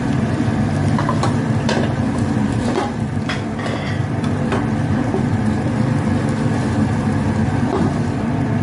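Beaten eggs sizzling in a nonstick frying pan as they set into a thin flat omelette, over a steady low hum. A few light clicks and taps come through in the first half and once more later on.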